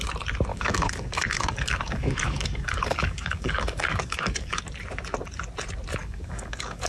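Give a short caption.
Miniature dachshund gnawing and crunching on a chew stick.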